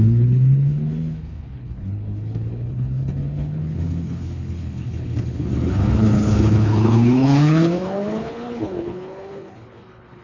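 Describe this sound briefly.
McLaren's twin-turbo V8 revving hard with a rising note.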